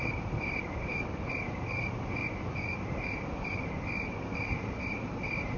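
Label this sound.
cricket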